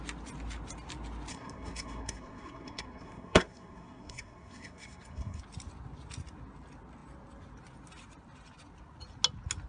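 Light metallic clicks and clinks of steel shims and a pressed-steel pulley half being handled and lifted off a split V-belt pulley, with a sharp click about three seconds in and another near the end.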